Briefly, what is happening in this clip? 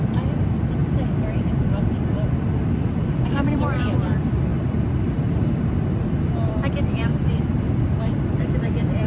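Steady cabin noise of an airliner in flight: an even, loud low rumble of engines and airflow, with faint passenger voices over it.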